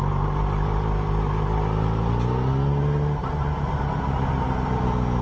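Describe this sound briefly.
Yamaha motorcycle engine riding at low town speed.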